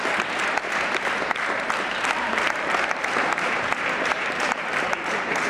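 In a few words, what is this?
applause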